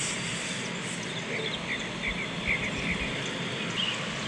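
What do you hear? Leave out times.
Open-air ambience with many small birds chirping and calling over a steady background hiss.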